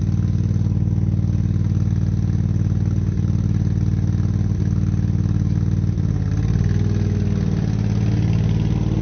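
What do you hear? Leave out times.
Riding lawn mower engine running just after a cold start.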